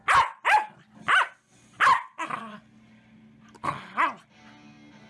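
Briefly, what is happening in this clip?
Corgi puppy barking in short, sharp barks.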